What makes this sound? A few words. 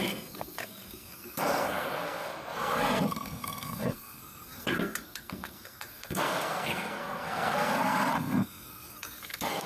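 propane torch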